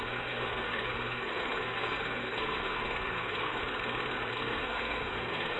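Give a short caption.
Film projector running: a steady mechanical whir and clatter that does not let up.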